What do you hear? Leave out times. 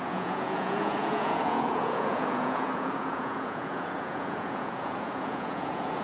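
Steady city street traffic noise.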